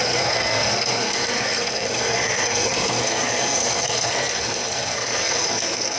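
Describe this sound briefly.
Harbor Freight horizontal metal-cutting bandsaw running steadily, its water-cooled blade cutting through square metal tubing with a continuous grinding rasp.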